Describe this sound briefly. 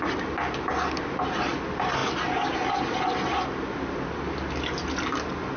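Wooden spatula stirring thick, wet beetroot purée in a nonstick pan.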